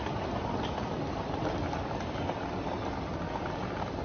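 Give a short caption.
Steady low rumbling background noise of a large indoor space, with no distinct events.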